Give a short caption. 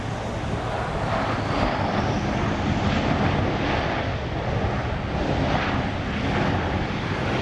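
Airbus A319-112's CFM56 jet engines during the landing rollout.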